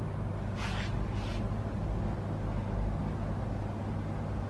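Steady low mechanical hum with several steady low tones, and two brief soft hisses about a second in.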